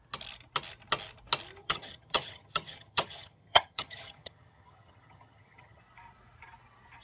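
Socket ratchet clicking in a quick, uneven run for about four seconds as it backs out the spring-loaded bolts of a dirt bike's clutch pressure plate, then stopping.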